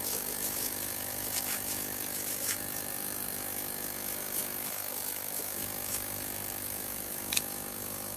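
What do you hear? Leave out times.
A few sharp clicks and taps of small metal reel parts and tools being handled during baitcasting reel maintenance.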